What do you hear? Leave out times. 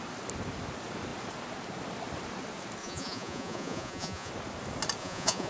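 Small wood campfire crackling, with a few sharp pops.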